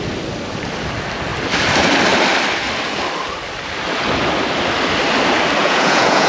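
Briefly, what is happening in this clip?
Sea waves breaking on the beach.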